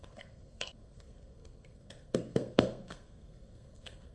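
Sharp plastic clicks and pops from a small plastic jar of glitter slime as its screw lid is twisted off and the slime is pulled out of the jar. The three loudest come in quick succession a little past the middle.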